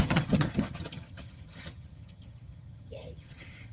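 A dog leaping up and hitting a person in the stomach: a sudden heavy thump at the start, followed by about a second and a half of scuffling and clicks as it lands.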